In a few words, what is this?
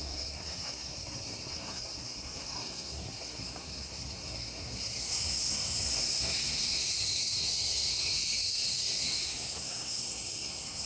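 cicada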